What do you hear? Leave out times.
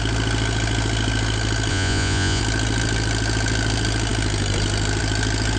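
International Harvester 350 Utility tractor's four-cylinder gasoline engine running steadily.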